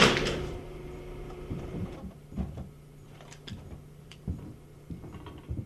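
A single loud bang with a short ringing tail, then scattered light taps and clicks of a marker on a whiteboard.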